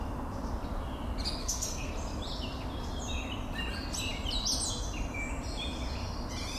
Приокский р-н, Нижний Новгород, Нижегородская обл., Россия - birds 1 nn
Nizhnij Novgorod, Nizhegorodskaya oblast', Russia, June 2016